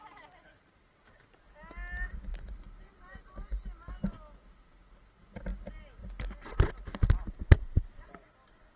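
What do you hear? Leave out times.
Rafters' voices calling out without words.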